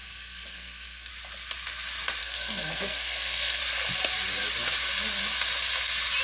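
Ground beef, onions and peppers sizzling on a hot flat-top griddle as Worcestershire sauce goes in. The sizzle grows louder from about one and a half seconds in, with a few sharp clicks.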